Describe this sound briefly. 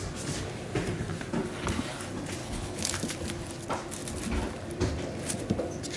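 Norwegian Forest Cat kittens playing on a hardwood floor: irregular light taps, scuffles and paw patter as they scamper, pounce and swat at each other.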